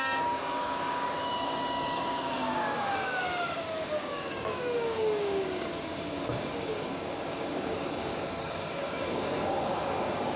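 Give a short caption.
Table-mounted router spinning a chamfer bit at full speed through a cut.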